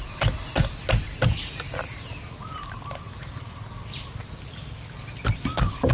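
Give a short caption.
Heavy cleaver chopping a whole raw chicken on a thick wooden chopping block: clusters of sharp, quick strikes with pauses between them.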